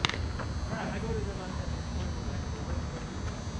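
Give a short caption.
Open-air ambience on a softball field, with faint, scattered voices of players across the diamond over a steady low rumble.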